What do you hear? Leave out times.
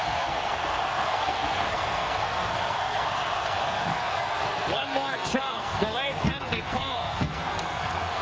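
Large hockey arena crowd cheering, a dense steady roar.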